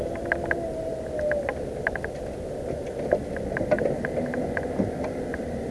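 Low steady wash of wind and water around a small fishing boat, with scattered light ticks and clicks from the rods and reels being handled.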